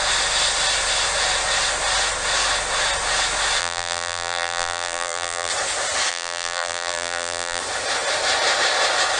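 Gravity-feed airbrush spraying thinned sand-coloured paint: a steady hiss of air and paint mist.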